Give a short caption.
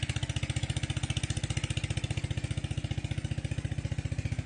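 A small engine running steadily with a fast, even pulsing beat and no change in speed.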